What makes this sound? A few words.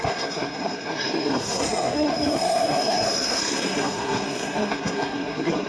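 train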